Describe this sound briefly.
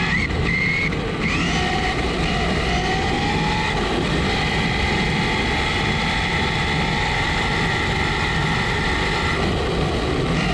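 Onboard sound of a Traxxas Slash RC truck on a 3S battery running over rough ground: steady drivetrain, tyre and wind noise.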